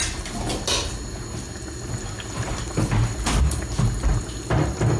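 Thick tomato and vegetable stew simmering in a pan on a gas hob, its bubbles plopping irregularly. A sharp click comes at the start and another about a second in.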